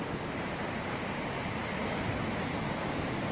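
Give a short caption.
Ocean surf: waves breaking and washing in as a steady rushing noise.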